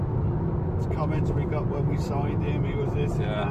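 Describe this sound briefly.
Steady low rumble of a car's engine and tyres heard from inside the cabin while driving, with people talking over it.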